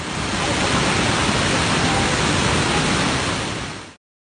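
Waterfall: a steady, loud rush of falling water that starts suddenly and cuts off abruptly about four seconds in.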